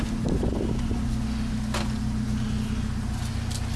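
A truck engine idling steadily, with a few sharp clicks or knocks over it: one at the start, one about two seconds in, and light ones near the end.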